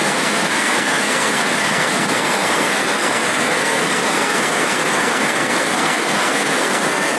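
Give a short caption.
Creek water rushing over rocks and small cascades, a steady rush that never lets up.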